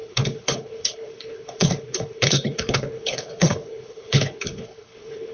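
Typing on a computer keyboard: a dozen or so irregular keystrokes that stop a little after four and a half seconds in.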